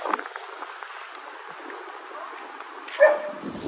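A dog barks once, briefly, about three seconds in, over a faint outdoor background.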